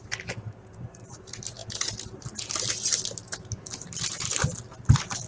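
Foil trading-card pack wrapper crinkling as it is torn open, then the hockey cards inside being flicked through, heard as clusters of quick, sharp crackles and rustles.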